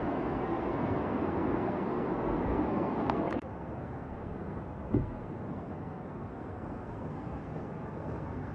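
Steady rushing of wind and surf, cut off abruptly about three seconds in. A quieter steady outdoor hiss follows, with one brief thump about five seconds in.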